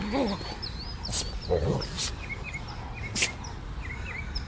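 Two dogs play-wrestling on the ground, giving two short rising growl-like calls, one near the start and one about two seconds in, with a few sharp clicks between. Small birds chirp over and over in the background.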